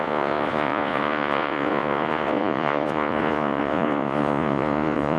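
Formation of Northrop F-5E Tiger II jets flying past, their turbojet engines making a loud, steady rushing roar, with a faint high whine sinking in pitch at the start.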